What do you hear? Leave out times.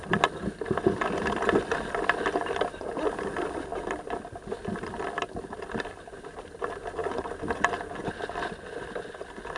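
Sailboat moving under sail: a steady rush of water along the hull and wind.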